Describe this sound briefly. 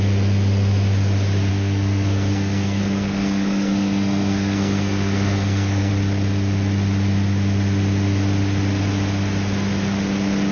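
Steady drone of a propeller aircraft's engine heard from inside the cabin: a low hum with a rush of air over it, dipping briefly a few times.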